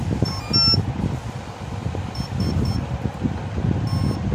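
Brushless drone motor sounding its speed controller's power-up beeps through the windings: a short rising start-up tune, then three short beeps, then one longer beep near the end. This is the controller's arming sequence on connecting the battery. A steady low rumble runs underneath.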